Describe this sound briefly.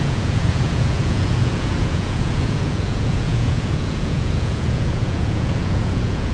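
Steady, even background noise: a hiss across the range with a low rumble, unchanging throughout, with no distinct events on top.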